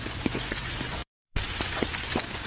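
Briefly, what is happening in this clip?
Steady rain falling on a surface, an even hiss dotted with many separate drop ticks.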